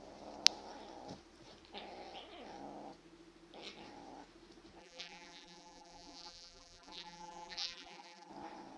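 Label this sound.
cat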